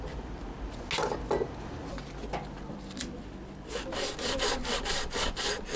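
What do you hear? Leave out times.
Knife blade sawing through nylon webbing against a wooden block.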